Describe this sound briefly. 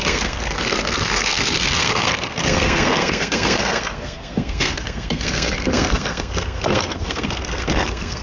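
Goods clattering and rustling as someone rummages through a bin of mixed items, with a steady run of small knocks and clicks.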